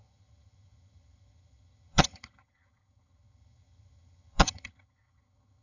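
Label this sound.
pistol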